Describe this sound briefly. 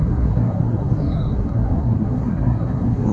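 Low, steady rumble of a large cargo ship passing under way.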